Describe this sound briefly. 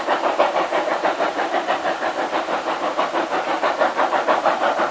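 Steam locomotive working a coal train, with a fast, even beat of exhaust chuffs and steam hiss.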